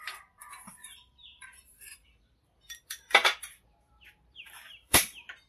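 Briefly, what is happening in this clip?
Chickens clucking intermittently.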